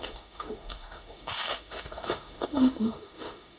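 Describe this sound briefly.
Close-up eating sounds: bites and chewing with scattered crunches and wet mouth clicks.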